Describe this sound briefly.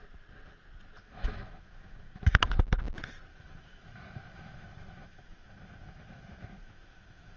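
Shallow rocky stream running over stones, with several sudden knocks.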